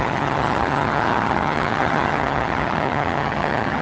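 Road traffic noise: a steady wash of vehicles on a busy main road.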